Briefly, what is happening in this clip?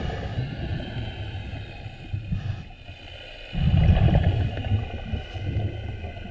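Underwater camera audio.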